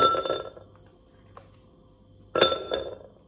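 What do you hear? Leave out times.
Frozen fruit ice sticks being put into tall drinking glasses, clinking against the glass.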